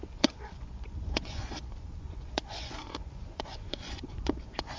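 Folding knife slicing through a cooked sausage, the blade clicking sharply against a metal baking tray with each cut. There are about a dozen clicks at uneven intervals.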